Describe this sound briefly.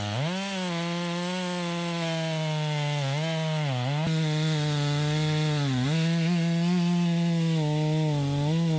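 Stihl chainsaw cutting through a log at full throttle, its engine pitch dipping under load and picking back up again and again.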